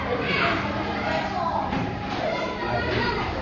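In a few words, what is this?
children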